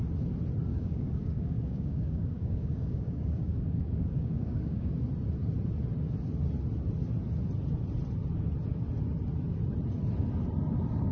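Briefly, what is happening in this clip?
Steady low rumble inside the cabin of an Airbus A350-900 airliner at cruise: airflow and engine noise.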